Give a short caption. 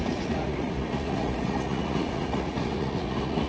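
Passenger train running along the track: a steady rumble and rattle of wheels on rail, with faint clacks as the wheels pass over rail joints.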